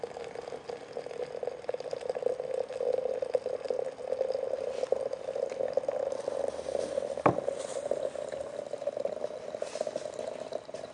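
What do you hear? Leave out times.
Liquid poured in a steady stream into a container.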